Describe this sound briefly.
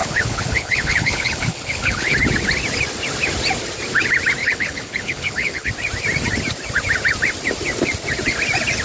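Young goslings and ducklings calling continuously in short, high peeps that come in quick runs.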